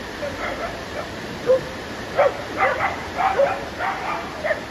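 Shallow creek water running steadily over rocks, with a quick run of short yelps starting about one and a half seconds in, loudest around the middle.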